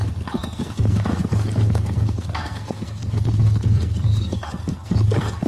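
Zebra hooves galloping and pounding on dry ground as a group of stallions runs and scuffles, with a few short high calls over the drumming.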